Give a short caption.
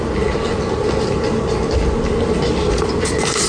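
Casting-kit moulding mix being stirred with a stick in a plastic bucket, a faint low scraping and squishing.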